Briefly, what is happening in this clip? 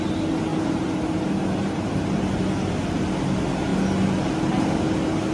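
Cable-car station's bullwheel and drive machinery running: a steady mechanical hum with a held tone and a lower tone that wavers, over a rumble.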